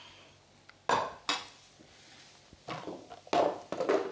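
A stainless steel frying pan with a wooden spoon in it, clanking as it is carried and set down on a wooden table: about five separate knocks and clatters with a short metallic ring.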